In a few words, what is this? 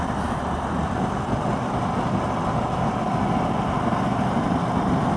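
motorcycle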